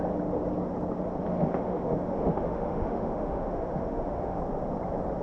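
River water rushing and gurgling around a camera held half in the water, a steady low rush with a few faint ticks.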